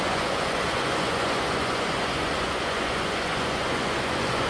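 A steady, even rushing noise without a break.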